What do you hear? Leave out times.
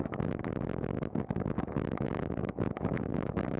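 Wind buffeting and road rumble on a bike-mounted action camera while cycling uphill, with frequent short knocks and crackles from the road surface and mount.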